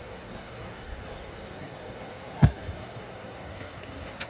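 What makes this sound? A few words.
knocks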